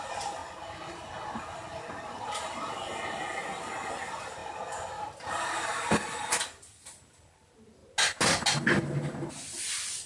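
Heat gun blowing steadily, then stopping, followed by a few sharp knocks and clicks of tools being handled and set down.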